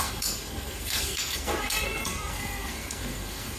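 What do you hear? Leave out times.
Domestic cat meowing several times in short calls. Wooden chopsticks clink and scrape against a stainless steel bowl as food is mixed in it.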